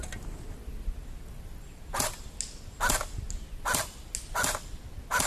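CYMA AKM electric airsoft rifle (AEG) firing single shots on semi-auto: five sharp shots under a second apart, starting about one and a half seconds in.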